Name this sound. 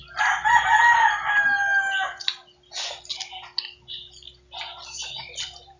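rooster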